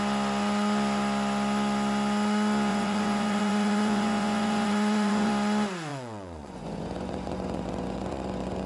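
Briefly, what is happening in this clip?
Hitachi 33 cc two-stroke chainsaw running at full throttle with its chain spinning free, a steady high engine note.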